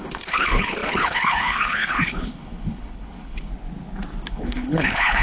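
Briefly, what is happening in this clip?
Spinning reel cranked in three short bursts as a hooked fish is wound in toward the boat, with low, faint voices alongside.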